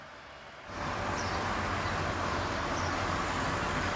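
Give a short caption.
City street traffic ambience.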